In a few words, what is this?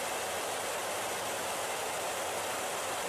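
jet aircraft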